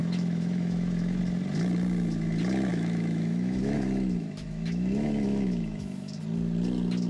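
Porsche 911 GT3's naturally aspirated flat-six idling steadily, then a handful of short rev rises and falls as the car pulls away at low speed.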